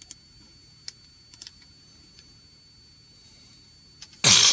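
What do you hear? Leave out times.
A few faint, scattered light clicks.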